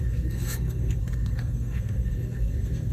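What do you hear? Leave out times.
Cardstock being worked by hand on a scrapbook page: a fine-tip glue bottle scratching across the paper, and paper pieces slid and pressed down. Scattered light ticks and scratches sit over a steady low hum.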